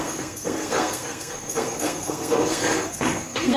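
Chalk writing on a blackboard: an irregular run of short taps and scrapes as a word is written.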